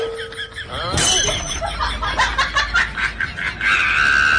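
Men shouting and scuffling, with clattering knocks, ending in one long held scream.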